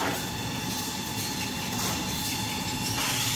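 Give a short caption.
Toilet paper and kitchen towel rewinding line running.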